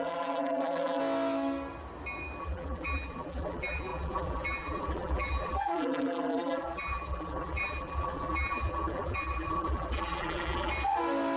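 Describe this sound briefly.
EMD SD90MAC-H diesel locomotives pulling out at full throttle (run 8), their engines a deep steady rumble.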